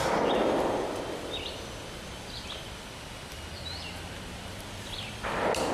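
A hatchet chopping into a log on a chopping block: two sharp chops, one right at the start and one about five and a half seconds later.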